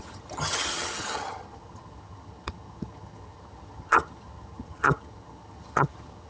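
A short sniff near the microphone, then sharp clicks roughly a second apart, two faint and then three loud, as moves are played through on a computer chess board.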